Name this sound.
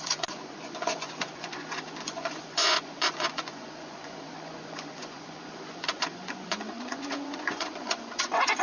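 padlock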